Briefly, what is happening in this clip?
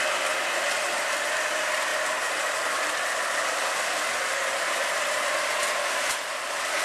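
O-gauge three-rail model trains running: a steady clatter of wheels on the track with electric motor and gear whine that wavers in pitch. The sound shifts abruptly a few times.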